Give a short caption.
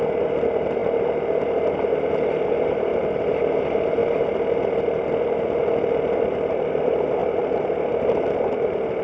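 Aprilia SportCity scooter's engine running at a steady cruise, with road and wind noise, picked up by a dashcam mounted on the bike. The drone holds even throughout, with a few faint ticks.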